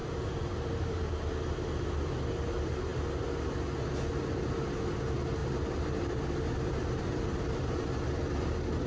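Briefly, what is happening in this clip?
Cabin sound of a 2007 New Flyer D35LFR transit bus under way.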